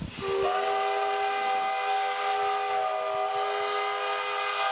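Steam locomotive whistle blowing one long, steady blast of several tones sounding together as a chord. It starts about half a second in, lasts about four and a half seconds and cuts off just before the end.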